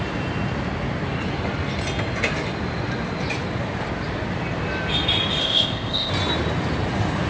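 Steady low rumble of city street background noise, with a brief faint high-pitched tone about five seconds in.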